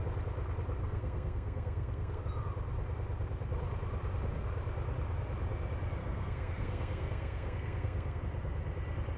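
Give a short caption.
Steady, loud low rumble of riding: wind and road noise on the microphone, unchanging throughout.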